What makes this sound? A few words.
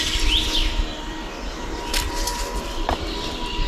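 forest ambience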